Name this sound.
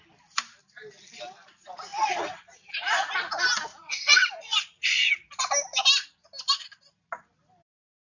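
monkey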